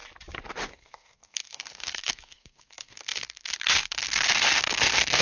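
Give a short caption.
Hook-and-loop (Velcro) circles being peeled apart right at the microphone: a dense, crunchy crackling rip.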